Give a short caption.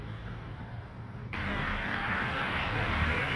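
Diesel semi trucks hauling shipping containers drive through a gate, their engines running with a steady low hum.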